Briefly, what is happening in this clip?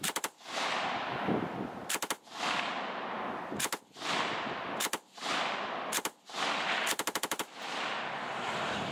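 M249 SAW light machine gun firing 5.56 mm tracer rounds in six short bursts.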